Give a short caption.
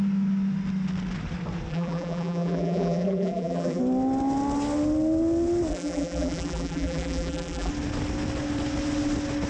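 BMW S1000RR inline-four engine at speed on track.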